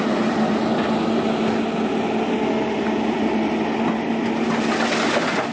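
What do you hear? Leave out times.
Kobelco SK200 excavator's diesel engine running steadily under load while its bucket tips rock and gravel onto a steel screen over a dump truck's bed.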